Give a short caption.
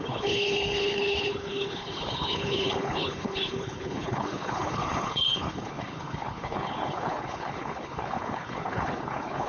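Street traffic heard from a moving two-wheeler: a steady run of engine, tyre and wind noise, with vehicle horns honking.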